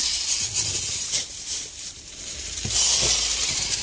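Thin plastic shopping bag rustling and crinkling as it is handled and rummaged through, with a louder rustle about three seconds in.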